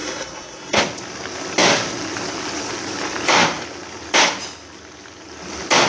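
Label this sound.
tongs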